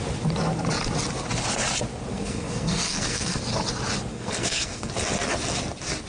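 Paper sheets being handled and shuffled at a lectern: a few short, faint rustles.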